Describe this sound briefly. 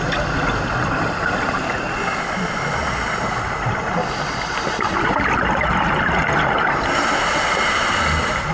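Scuba diver breathing through a regulator underwater.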